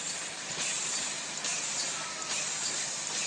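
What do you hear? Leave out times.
Hard-soap production line machinery running.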